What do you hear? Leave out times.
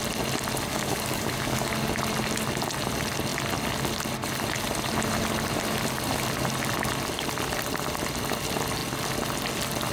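Creamy chicken stew simmering: a steady bubbling hiss full of small pops.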